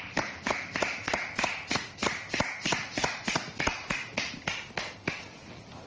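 A few people clapping their hands in a steady rhythm, about three to four claps a second, dying away about five seconds in.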